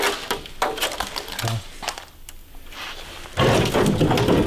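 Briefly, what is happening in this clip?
Rotted, rusted sheet metal on a Mercedes C123 coupé's lower body crunching and crackling as it is pressed and broken away: the metal is rusted through and no longer holds. A quick run of small cracks comes first.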